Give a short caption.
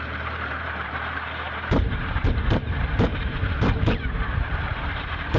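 The last moment of a very loud explosion blast cuts off abruptly.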